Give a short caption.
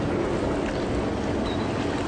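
Pool water sloshing and lapping as a seal swims and turns at the surface, over a steady low hum.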